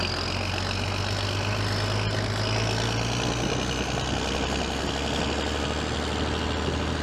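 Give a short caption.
Oliver tractor engine running steadily at road speed, heard close from the operator's seat.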